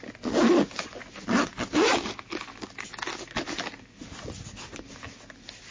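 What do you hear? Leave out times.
Handling of a zip-around hard-shell camera carrying case.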